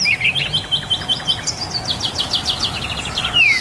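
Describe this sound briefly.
Songbirds singing: rapid trills of repeated short chirps and a few sweeping whistled notes, phrase after phrase.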